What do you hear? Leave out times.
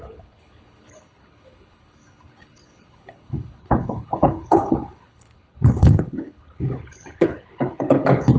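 Changan UNI-T's driver's door and bonnet being worked.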